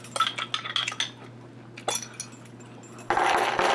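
Cap being twisted off a small glass drink bottle, a string of sharp clicks and clinks, then the bottle set down on a wooden board near the end with a short rattling clatter and knock.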